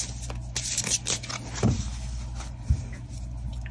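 A mini tarot deck being shuffled by hand, with cards sliding together and giving soft scattered clicks and taps. The sharpest tap comes a little under two seconds in.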